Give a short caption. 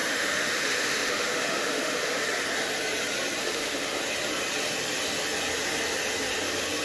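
Electric hair dryer blowing steadily, a continuous rushing hiss, drying a dog's wet fur after its bath.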